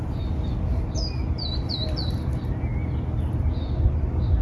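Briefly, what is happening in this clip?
Small birds chirping.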